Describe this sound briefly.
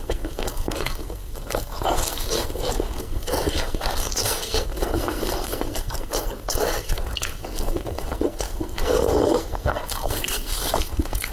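Close-miked eating: biting into and chewing a pan-fried meat-filled pie (xianbing), a steady run of small crunches, clicks and wet mouth sounds.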